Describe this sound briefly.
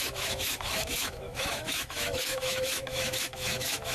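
Cross-cut handsaw cutting through a wooden log in fast, even back-and-forth strokes, each stroke a rasp of teeth in the wood.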